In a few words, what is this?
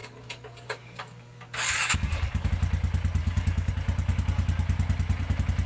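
motorcycle engine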